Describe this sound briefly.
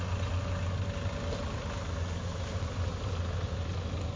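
Diesel engines of a Case sugarcane harvester and a New Holland 3630 tractor running steadily at working speed.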